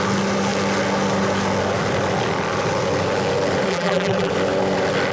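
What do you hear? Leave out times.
Hughes 500 light helicopter's turbine engine and rotor running at full power as it lifts off, hovers low and climbs away overhead. The sound is loud and steady, with a droning engine tone that wavers as the helicopter moves.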